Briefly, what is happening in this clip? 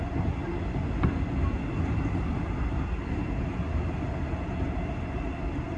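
JR 201 series electric train running at speed, heard from the cab.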